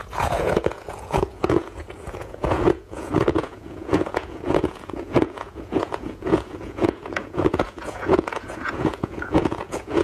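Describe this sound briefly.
Frosty ice being bitten and chewed close to the microphone.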